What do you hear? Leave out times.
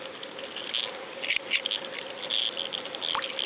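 Water heard from underwater: rushing, hissy bursts that come and go irregularly over a faint steady hum.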